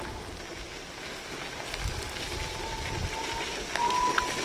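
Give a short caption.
Permobil F3 power wheelchair rolling over a gravel trail.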